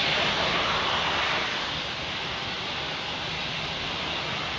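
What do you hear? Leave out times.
Airliner engine noise on an airfield. It starts as a steady rush with the ATR 42-600 turboprop on the runway.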